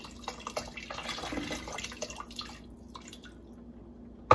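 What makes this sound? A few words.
liquid pouring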